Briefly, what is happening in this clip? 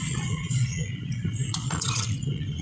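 Hand splashing through a steel bowl of water full of small live fish, with scattered light splashes and clicks.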